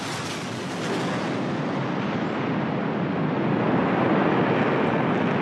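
RAAF F-111's twin Pratt & Whitney TF30 turbofans on full afterburner during a dump and burn: a loud, steady rushing jet noise. The hiss is brightest for about the first second and a half, then turns duller as the jet climbs away.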